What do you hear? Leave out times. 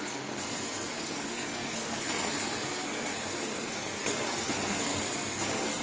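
Automatic cake-disk turntable and flow-wrap packing line running at about 180 packs a minute: a steady, dense mechanical clatter of many small rapid clicks.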